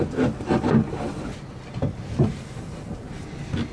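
Cut wooden panel, a drawer front being test-fitted, knocking and rubbing against the wooden cabinet opening: a handful of short knocks, the loudest about a second in, with scraping between.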